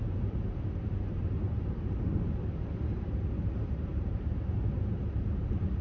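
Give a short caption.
Road and engine noise inside a moving car's cabin: a steady low rumble of tyres and engine.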